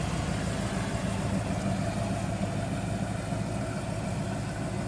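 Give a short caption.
AMC Matador coupe's engine idling steadily.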